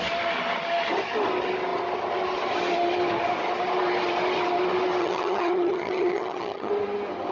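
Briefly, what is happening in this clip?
Electric stick hand blender running in a plastic cup, puréeing onions with water.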